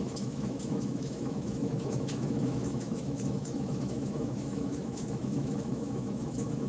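Wood fire burning: a steady low rumble of flames with a few sharp crackles and pops from the burning logs scattered through it.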